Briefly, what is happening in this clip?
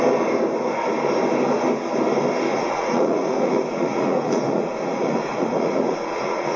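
Jet engines of an Airbus A340-300, four CFM56-5C turbofans, running at low taxi power as the airliner rolls by: a steady, even jet noise that holds at one level.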